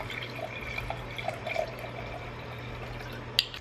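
Microwave oven running while reheating food: a steady low hum with fan whir. A single sharp click comes near the end.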